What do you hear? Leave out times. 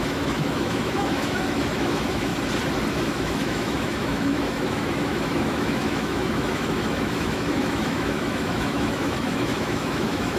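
Steady, even background hum of room noise with no distinct events.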